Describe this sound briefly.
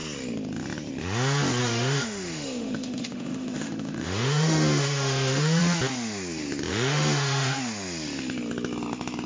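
Echo CS3000 one-handed two-stroke chainsaw revving up and down again and again, dropping back to a steadier speed between bursts, as it cuts through undergrowth and small stems.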